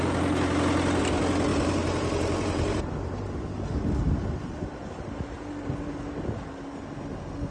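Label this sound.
tractor engine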